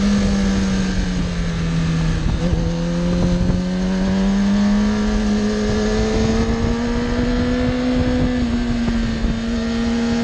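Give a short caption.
Sport motorcycle engine pulling at steady mid revs along a twisty road.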